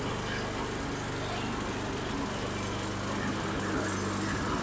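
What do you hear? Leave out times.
8 hp Tecumseh single-cylinder engine on a snowblower running steadily, now running good again after the repair.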